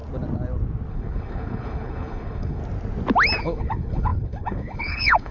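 Wind rumbling on the microphone. A little over three seconds in, a loud whistling tone shoots up in pitch, slides down, climbs back up and then drops away about two seconds later.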